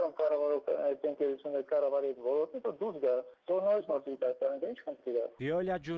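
Speech only: a man talking continuously over a telephone line, his voice thin and cut off in the highs. Near the end a clearer, full-range voice takes over.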